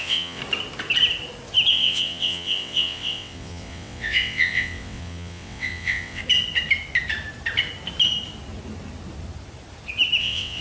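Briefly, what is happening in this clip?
Ducklings peeping: runs of quick, high chirps, a few of them sliding down in pitch, with a few scattered peeps later on.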